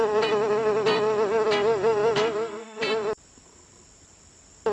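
A fly buzzing: a steady drone that wavers slightly in pitch. It breaks off a little past three seconds in and starts again about a second and a half later.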